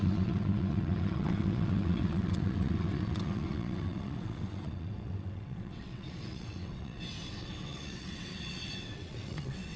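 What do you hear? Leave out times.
A CSX freight train passing, heard from inside a car.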